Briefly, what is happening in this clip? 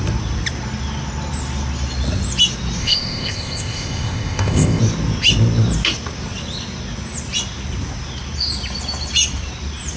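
Small birds chirping.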